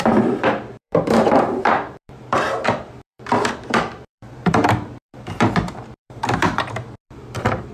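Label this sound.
plastic containers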